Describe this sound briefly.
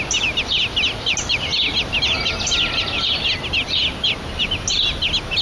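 American robin nestlings begging for food: a continuous chorus of rapid, short, high-pitched peeps from several chicks gaping in the nest.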